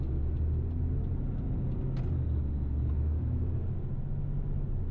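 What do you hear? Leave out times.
Diesel engine of a heavy rigid truck heard from inside the cab, pulling away out of a bend and accelerating, its note climbing and dropping in steps.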